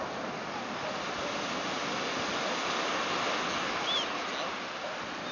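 Black Sea surf breaking and washing up a pebble beach, a steady rushing of water. Two brief faint high chirps are heard about three and a half seconds in and again near the end.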